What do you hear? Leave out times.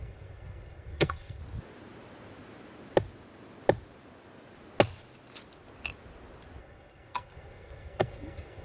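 Firewood being chopped.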